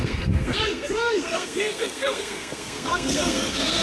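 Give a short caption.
Scattered shouts and chatter from players and spectators at a football match, with no clear words, over a low rumble.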